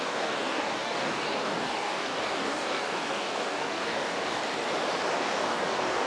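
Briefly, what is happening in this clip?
Rushing water of a rocky mountain stream, a steady wash of noise.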